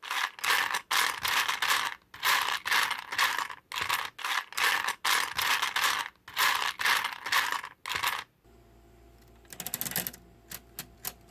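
Short bursts of clattering, about two a second, like small hard pieces rattling or keys being typed in flurries. They stop about three-quarters of the way through, and a low steady hum with a few sharp clicks follows.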